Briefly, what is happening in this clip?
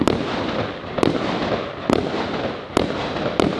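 A 25 mm, 25-shot firework battery firing white strobe stars.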